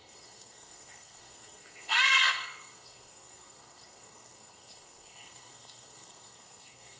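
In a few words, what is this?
macaw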